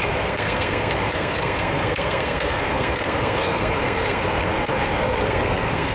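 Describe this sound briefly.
Live charcoal coals crackling, with frequent sharp little pops and ticks over a steady hiss.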